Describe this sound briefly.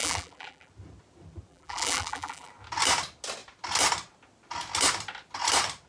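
CYMA CM125s MOSFET-edition electric airsoft pistol firing on single shot.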